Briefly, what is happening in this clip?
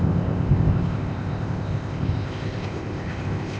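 Steady, low rumbling outdoor background noise with no clear tone.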